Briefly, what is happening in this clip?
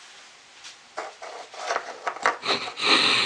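Handling sounds of soap-making gear on a stone countertop: rubbing and scraping.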